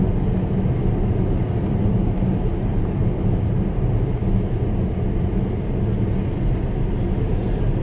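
Steady road and tyre noise with a low rumble, heard inside the cabin of a Tesla Model S electric car cruising at about 90 km/h.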